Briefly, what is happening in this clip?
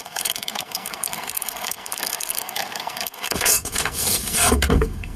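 Bolts and clamps being undone by hand to free a plywood sheet from a CNC router bed: a run of small metal clicks and rattles.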